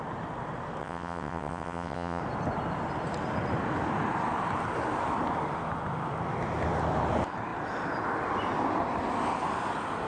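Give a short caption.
Road traffic on the bridge roadway: cars passing one after another.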